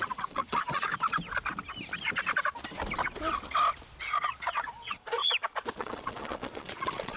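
Chickens clucking and squawking as they are handled and lifted out of a plastic poultry crate, with a stream of short calls and one longer rising-and-falling squawk about five and a half seconds in. Short clicks and knocks from the crate are mixed in.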